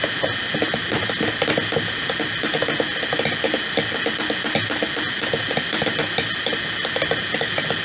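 A spoon stirring glitter, water and glue in a small glass jar, clicking and scraping against the glass in quick, irregular ticks, several a second.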